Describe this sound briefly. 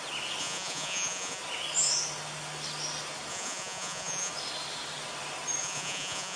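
Small forest songbirds chirping in short, scattered calls.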